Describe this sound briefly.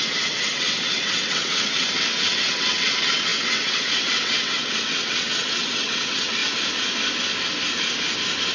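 N-scale model diesel locomotives running: a steady mechanical drone with hiss.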